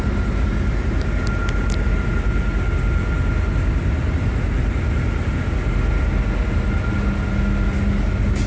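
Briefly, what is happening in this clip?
A container ship's engine-room machinery running steadily: a loud low rumble with a constant high whine over it, heard inside the engine control room.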